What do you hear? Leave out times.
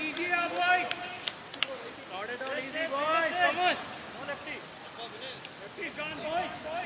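Men's voices talking and calling out across an open cricket field.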